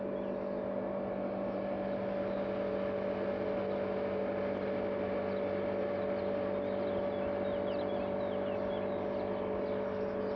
Tufo, Avellino, Italy - past tracs
The recording was made on the train between Benevento and Avelino, from its stations and surrounding landscapes. The rail line was shut down in October 2012.
Tufo Avellino, Italy, 21 July, ~14:00